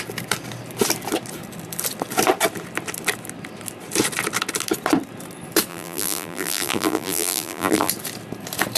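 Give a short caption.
Taped plastic parcel wrapping being torn open and crumpled by hand: irregular ripping and crinkling, with sharp crackles scattered all the way through.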